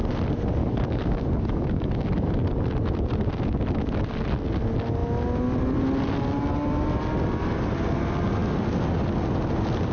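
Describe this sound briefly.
Kawasaki Ninja ZX-10R's inline-four engine running at highway speed, largely buried under heavy wind rush on the microphone.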